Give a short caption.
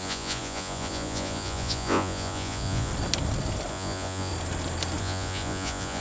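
Flames from a can of homemade napalm burning on a car engine: a steady hiss broken by occasional crackles and pops.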